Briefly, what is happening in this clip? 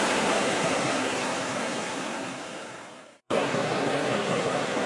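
Loud rushing of a brook in flood, its whitewater rapids churning.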